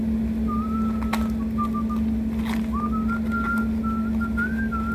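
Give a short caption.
A person whistling a short wavering tune over a steady low hum. A couple of light clicks come from plastic utensils and a sauce container.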